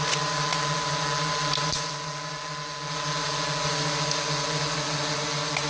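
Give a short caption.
Distant gunshots.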